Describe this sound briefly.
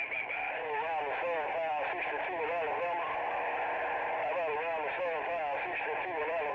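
President Bill CB radio receiving chatter on channel 6 through its small built-in speaker: distant stations' voices, thin, warbling and hard to make out, with a steady low tone under them.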